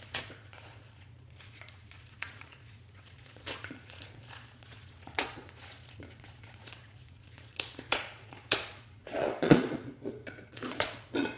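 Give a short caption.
Slime loaded with foam beads, sequins and glitter being mixed and squeezed by hand, giving many small crackles, clicks and squelches.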